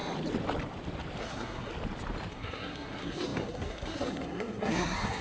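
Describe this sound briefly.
Wind buffeting the microphone over steady lapping of choppy water against a personal watercraft's hull.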